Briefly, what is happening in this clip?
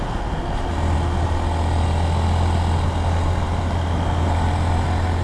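A 2019 Honda Monkey's 125cc single-cylinder engine running under way at steady cruising speed, mixed with wind rush.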